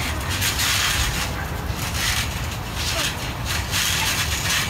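Indistinct children's voices with scuffling and bouncing of bodies on a trampoline mat, over a steady low rumble.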